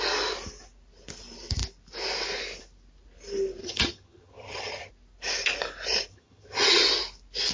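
A person breathing noisily close to the microphone, about one breath a second, with a few sharp clicks between the breaths.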